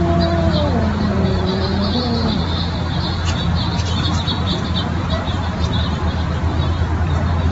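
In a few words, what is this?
cat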